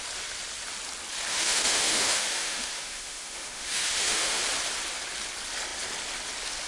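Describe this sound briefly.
Ocean surf: waves breaking and washing up a shore.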